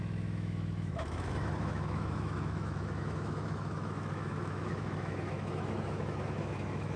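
Zero-turn riding mower's engine running steadily. About one and a half seconds in there is a click and the engine sound turns rougher and noisier.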